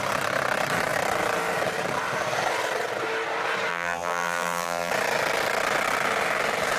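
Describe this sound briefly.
Supercharged Holden Commodore burnout car's engine held at steady high revs with its tyres spinning, running on without easing off because the accelerator is stuck open.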